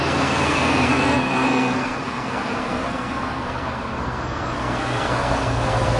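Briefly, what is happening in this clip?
Urban street ambience.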